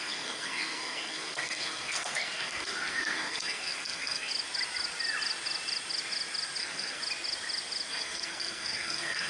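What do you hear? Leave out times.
Birds chirping in a dawn chorus over a steady high insect hum.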